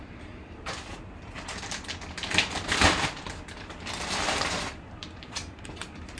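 Clear plastic poly bag crinkling and rustling in irregular crackly bursts as a basketball jersey is handled and pulled out of it, with one longer rustle lasting about a second, about four seconds in.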